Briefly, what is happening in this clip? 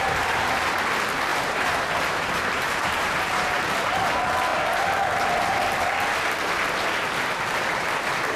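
Concert-hall audience applauding steadily after a symphony performance, with voices calling out above the clapping now and then.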